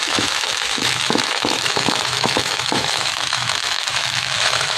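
Fried rice and diced vegetables sizzling in a hot pan over high heat, with a steady hiss and scattered sharp clicks and taps as the vegetables are tipped in from a plate and stirred with a wooden spatula.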